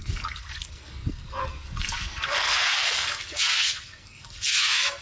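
Water from an engine-driven water pump gushing and splashing in several loud rushing spurts over the second half. A steady low engine hum runs under the first half.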